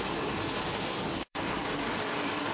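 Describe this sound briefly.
Crushing and grinding machinery of an aluminium-plastic separating line running.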